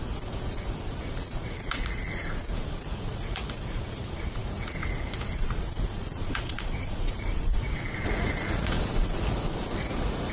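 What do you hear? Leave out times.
Crickets chirping at night.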